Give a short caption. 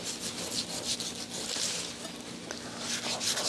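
A knife sawing back and forth through raw beef sirloin, a run of quick, repeated rasping strokes.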